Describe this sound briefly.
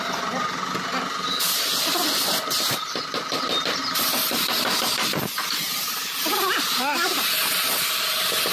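Compressed-air spray gun hissing as it sprays paint.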